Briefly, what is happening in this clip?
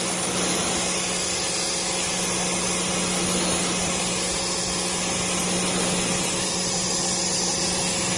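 Pressure washer spraying a steady high-pressure jet of water against a canoe hull: a continuous hiss of water with a steady low hum underneath.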